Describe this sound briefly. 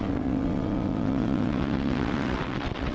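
KTM four-stroke single-cylinder dirt bike engine running under load as it is ridden along a dirt trail, revs rising and falling with the throttle.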